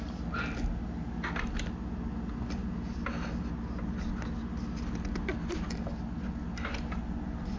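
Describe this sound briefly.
Steady low fan hum.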